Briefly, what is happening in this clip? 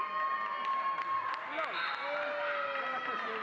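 Bare feet thudding on the tatami mats during a karate kata, over a murmur of voices in a reverberant sports hall.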